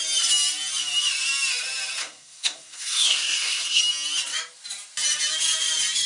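Handheld electric power tool working the steel body shell, running in three stretches with short stops between. Its motor whine sags in pitch as the tool bites into the metal, then picks back up.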